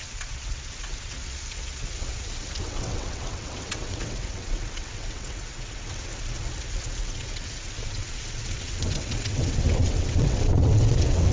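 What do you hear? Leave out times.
Heavy thunderstorm rain falling steadily.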